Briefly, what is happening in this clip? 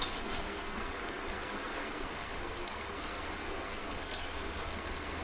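Soft, moist handling sounds of sliced braised pig's trotter being moved with chopsticks onto ceramic plates, with a few light clicks, over a steady low hum.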